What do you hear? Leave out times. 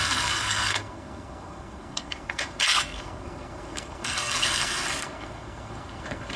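Cordless drill-driver running in two short bursts.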